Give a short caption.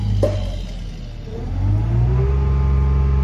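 Engine of a truck-mounted boom lift revving up and holding a steady raised speed to drive the boom's hydraulics.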